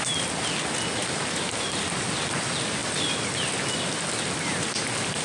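Outdoor monsoon hillside ambience: a steady even hiss, with short high chirps of a small bird, each falling slightly in pitch, repeating every second or so.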